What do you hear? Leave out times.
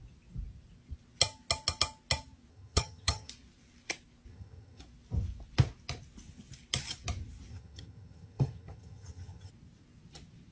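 Palette knife scraping and spreading paint on a palette as colours are mixed: many short scraping strokes with occasional sharp clicks of the blade.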